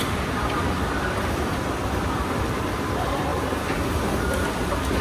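Steady low mechanical rumble of a moving escalator being ridden down, over the hum of a large indoor lobby.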